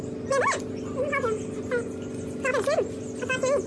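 A small animal whining: about eight short, high cries in quick clusters, each bending up and down in pitch. A steady low hum runs underneath.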